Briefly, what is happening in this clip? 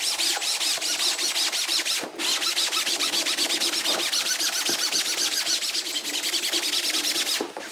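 Melamine foam eraser pad scrubbed back and forth over wet, textured vinyl upholstery: a steady rasping rub, broken by short pauses between strokes.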